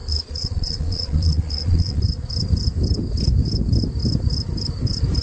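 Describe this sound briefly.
A cricket chirping in a fast, even pulse, over a louder, uneven low rumble.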